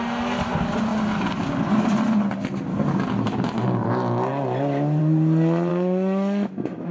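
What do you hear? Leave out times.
Subaru Legacy rally car's flat-four engine at full throttle, climbing in pitch through each gear and dropping back at every upshift. Over several separate drive-bys it lifts off and revs again.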